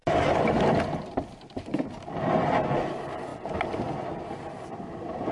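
Rustling and knocking of camping gear being handled close to the microphone beside a loaded canoe: a dense, noisy clatter that starts abruptly with scattered sharp clicks.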